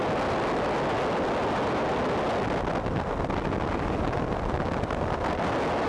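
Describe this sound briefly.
Freefall wind rushing hard and steadily over a skydiver's camera microphone.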